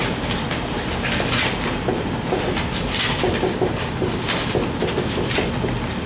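Dry-erase marker writing on a whiteboard: a scatter of short scratchy strokes and small squeaks over faint room tone, the loudest stroke about three seconds in.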